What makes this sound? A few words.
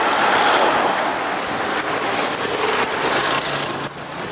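road traffic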